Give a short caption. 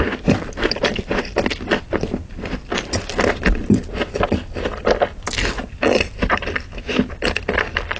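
Close-miked crunching and chewing of a cream-filled dacquoise, its crisp meringue shell crackling with each bite.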